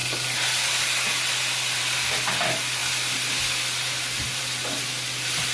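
Diced raw pork tipped into hot oil in a wok, sizzling at once and going on sizzling steadily as it is stirred with a spatula, with a few faint scrapes of the spatula on the pan. A steady low hum runs underneath.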